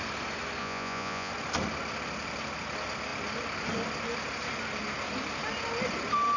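Fire engine's diesel engine idling steadily, with a single sharp click about two seconds in. About six seconds in, a vehicle reversing alarm starts beeping at one steady pitch, long beeps with short gaps.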